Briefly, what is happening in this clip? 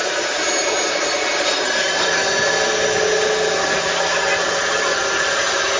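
Horizontal band sawmill cutting lengthwise through a large log: the band blade running through the wood makes a loud, steady sawing noise.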